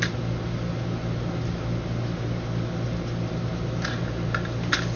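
Steady low machine hum, like a fan running, with a few light clicks and taps about four to five seconds in as plastic Play-Doh tools are handled on a countertop.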